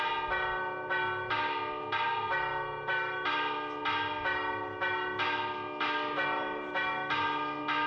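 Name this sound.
church bell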